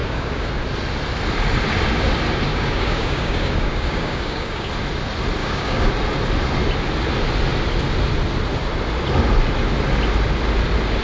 白沙灣, 石門區德茂里 - at the seaside
at the seaside, Sound of the waves, Bird sounds
New Taipei City, Taiwan